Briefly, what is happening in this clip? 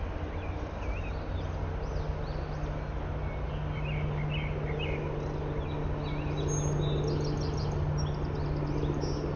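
Small birds chirping now and then over steady outdoor background noise.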